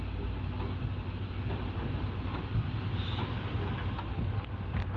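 C11-class steam tank locomotive C11 325 rolling slowly past at close range under its own power, a steady rumble of wheels and running gear on the rails. A short hiss of steam about three seconds in, and a few sharp clicks near the end.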